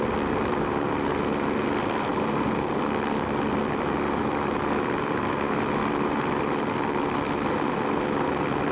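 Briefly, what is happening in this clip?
MBB BK117 B-2 twin-engine rescue helicopter hovering, its rotor and turbines running steadily without change.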